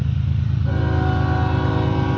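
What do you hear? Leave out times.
BNSF freight diesel locomotives approaching with a steady low rumble.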